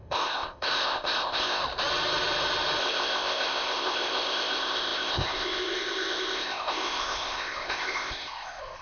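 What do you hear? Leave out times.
Small cordless drill boring a long bit into the balsa wing leading edge. It gives three short bursts.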